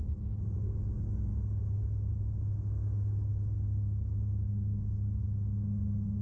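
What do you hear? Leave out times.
Cabin sound of a Bombardier Q400 turboprop at takeoff power.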